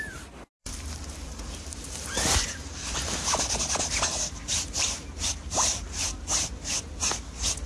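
A kitten gives one short mew that falls in pitch. After a cut, a quick run of short hissy bursts follows, about three a second, over a low background hum.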